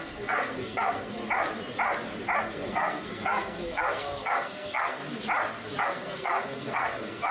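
German Shepherd barking in a steady, even rhythm of about two barks a second at a helper who stands still with a bite sleeve. This is the guarding hold-and-bark of IGP protection work.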